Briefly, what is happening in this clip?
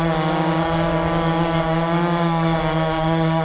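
AirDog quadcopter's electric motors and propellers running in flight, heard close-up from the camera on the drone's gimbal: a loud, steady buzzing whine whose pitch wavers slightly as the motors adjust.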